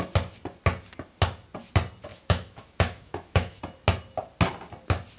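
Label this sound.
ball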